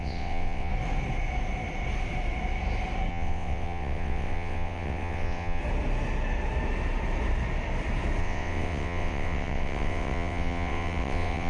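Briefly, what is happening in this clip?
Madrid Metro 5000-series (4th subseries, CAF) electric metro car running along the tunnel, heard from inside the car: a steady rumble of wheels on rail under a high whine that drifts slowly up and down in pitch.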